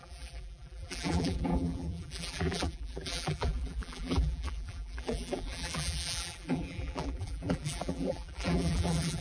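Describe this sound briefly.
Rummaging through plastic trash bags and cardboard boxes: rustling, knocks and thuds.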